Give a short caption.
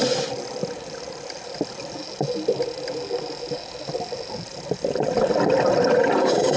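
Scuba diver breathing through a regulator underwater.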